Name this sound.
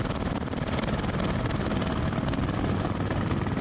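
helicopter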